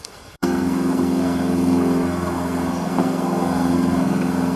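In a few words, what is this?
engine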